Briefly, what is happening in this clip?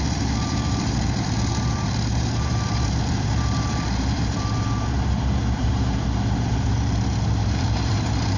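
Heavy diesel truck engine running steadily while a dump truck's hydraulic hoist raises its bed to tip a load of soil.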